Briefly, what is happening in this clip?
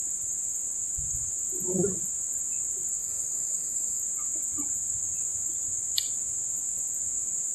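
Steady, high-pitched insect chorus droning in two constant bands.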